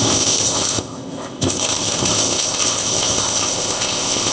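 Electric arc welding: a continuous crackling sizzle over a low steady hum. It breaks off for about half a second around a second in, then the arc is struck again and runs on.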